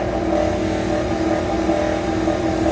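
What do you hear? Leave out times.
A few knocks and clinks of a metal mixing bowl and utensils.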